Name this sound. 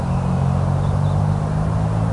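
machine hum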